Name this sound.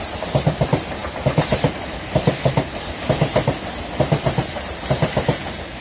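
train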